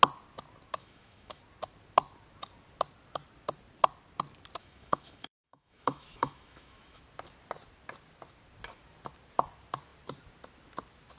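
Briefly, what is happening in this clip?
Wooden pestle pounding into a coconut-shell bowl, crushing salt and chilli.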